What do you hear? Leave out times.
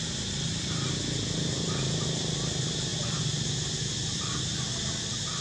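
Outdoor ambience: a steady high insect drone over a low rumble.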